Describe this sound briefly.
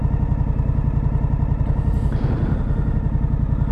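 Suzuki V-Strom 1050XT's 1037 cc V-twin, fitted with a GR Moto aftermarket exhaust, idling steadily with a loud, even pulse while the bike stands still.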